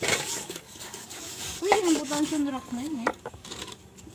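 A hand scouring the soot-blackened outside of a rice pot with wet sand: rhythmic gritty rubbing strokes that die away a little past halfway. The scrubbing is taking off the soot left by cooking over a wood fire. A short wavering voice-like sound comes in around the middle.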